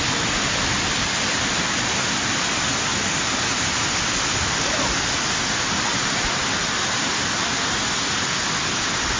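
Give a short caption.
Waterfall's water rushing over rock in a steady hiss.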